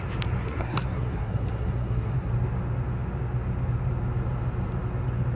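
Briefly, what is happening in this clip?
Steady low drone of a ferry's diesel engines running under way.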